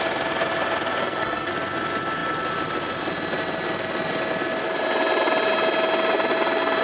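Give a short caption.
Helicopter in flight heard from inside the cabin: steady engine and rotor noise with a constant high whine.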